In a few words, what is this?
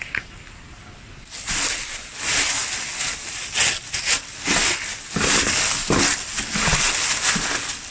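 plastic gloves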